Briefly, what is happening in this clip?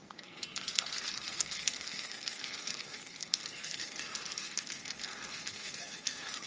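Peppers for Café Touba toasting in a hot black pot over a wood fire while being stirred by hand: a steady, high-pitched crackling and rattling of the grains against the pot.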